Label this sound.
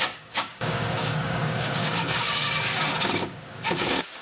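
power tools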